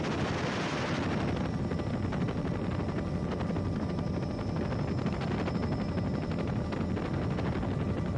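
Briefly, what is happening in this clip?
Bell OH-58 helicopter's turbine engine and two-bladed main rotor running loud and steady, with a rapid rotor beat, heard from inside the cabin as it hover-taxis and lifts off.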